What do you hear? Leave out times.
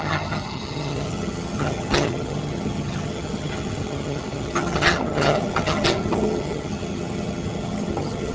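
Excavator's diesel engine running steadily under load, with several short clanks, knocks and rattling bursts from the machine and its bucket as it works.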